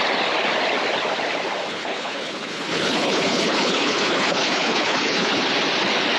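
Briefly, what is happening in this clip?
Rushing water of a mountain brook and its cascades, a steady rush without any tone.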